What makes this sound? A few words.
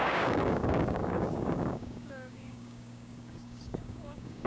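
wind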